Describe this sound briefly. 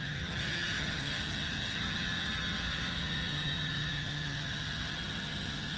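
Ducati motorcycle under way at speed: heavy wind rush on the microphone over the engine, with the engine pitch shifting up and down.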